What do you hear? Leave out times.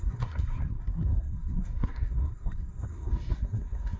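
Wind buffeting the microphone and water slapping the hull of a drifting wooden outrigger boat, a steady loud rumble, with a couple of light knocks as the fishing line is handled.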